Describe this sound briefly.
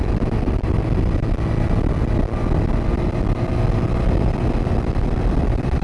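TVS Apache RTR 200 4V's single-cylinder engine pulling hard in fifth gear, its note rising slowly and evenly as the bike accelerates toward top speed. Heavy wind rush on the microphone runs under it.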